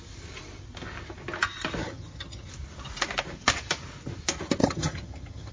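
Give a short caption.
Scattered clicks, taps and rustles of a phone camera being handled and repositioned.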